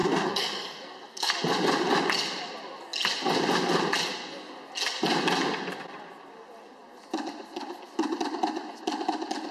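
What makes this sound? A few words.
drums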